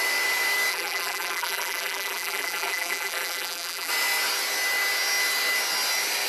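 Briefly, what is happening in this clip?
Handheld electric heat gun blowing steadily while shrinking a plastic shrink-wrap bag: a constant fan rush with a steady high whine.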